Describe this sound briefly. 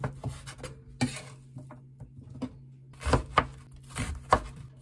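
Kitchen work.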